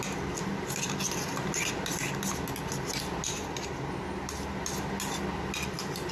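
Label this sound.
steel bowl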